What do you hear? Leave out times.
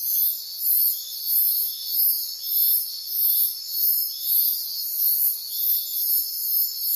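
Insect chorus: a very high, rapid rhythmic pulsing over steadier high-pitched shrill calls, continuous and unbroken.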